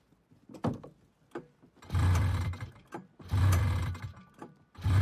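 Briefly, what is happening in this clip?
1976 Yamaha GS340 snowmobile's two-stroke engine being pull-started on its recoil starter after a few small knocks of handling.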